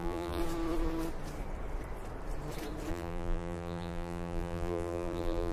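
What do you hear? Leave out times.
Bees buzzing in a continuous drone.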